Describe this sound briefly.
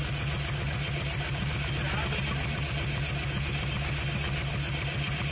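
Cruiser motorcycle engine idling steadily, an even low pulsing with no revs.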